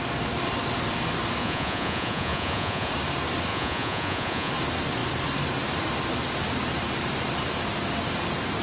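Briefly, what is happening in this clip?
D&S Quicksilver touchless car wash spraying high-pressure water onto a car, a steady loud hiss.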